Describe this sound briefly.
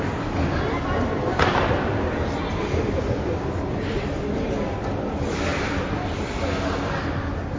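Rink sound during a youth ice hockey game in a large hall: a low din with scattered knocks of sticks and puck on the ice.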